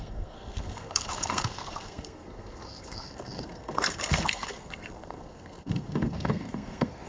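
Hooked bass splashing and thrashing at the water's surface beside a kayak as it is reeled in, in several irregular bursts.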